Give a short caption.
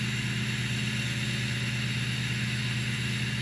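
2007 Chevy Silverado's LBZ Duramax 6.6-litre V8 turbodiesel idling cold through an MBRP exhaust.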